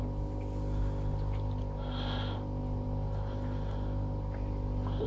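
A steady low mechanical hum with many even overtones, unchanging throughout, with a faint higher-pitched sound about two seconds in.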